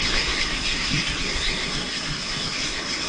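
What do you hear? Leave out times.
A steady high-pitched insect drone.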